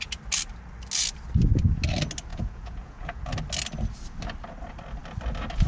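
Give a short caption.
Irregular clicks, clinks and knocks of small metal parts and hand tools being handled while fitting a steering wheel hub in a car.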